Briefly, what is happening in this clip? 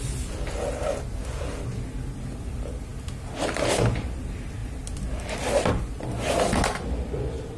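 Cardboard box handled and turned over on a tabletop by hand: about four short scraping, rustling sounds of card rubbing against the table and fingers, over a faint low steady hum.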